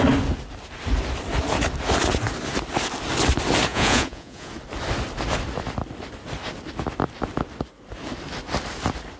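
Irregular footsteps and scuffs in a derelict building, with a few louder knocks and crunches near the middle.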